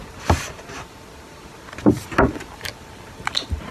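A few soft knocks and clicks from handling a small boxed liquid lipstick, the loudest about two and a half seconds in, with a few lighter ticks near the end.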